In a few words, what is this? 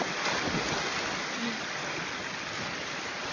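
river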